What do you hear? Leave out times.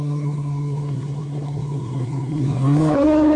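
African elephant calling.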